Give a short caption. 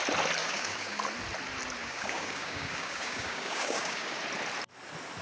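Shallow sea surf washing steadily, with water sloshing and splashing around the legs of people wading.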